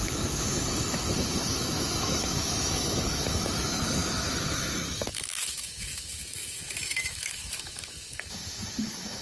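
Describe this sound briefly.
Sauce sizzling in a frying pan over a campfire while it is stirred with a wooden spatula.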